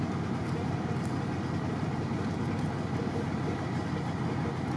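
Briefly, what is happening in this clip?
Truck engine idling steadily, an even unbroken rumble and hiss.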